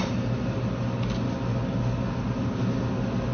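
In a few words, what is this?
machine hum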